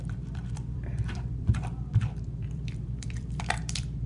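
Fingers squishing and pulling runny slime made with Suave Kids in a plastic bowl: irregular wet, sticky clicks and squelches, with a quick cluster near the end.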